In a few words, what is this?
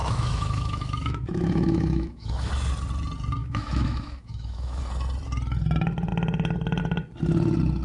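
lion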